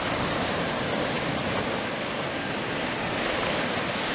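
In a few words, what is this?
ocean waves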